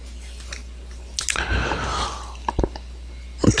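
Mostly quiet: a few faint, sharp clicks and a soft breath, then a man starts speaking near the end.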